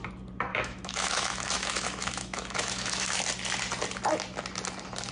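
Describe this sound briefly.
Crinkling and rustling of a plastic blind bag being handled and pulled open.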